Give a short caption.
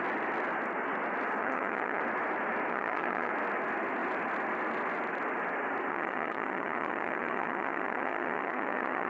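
AM radio receiver hissing with static.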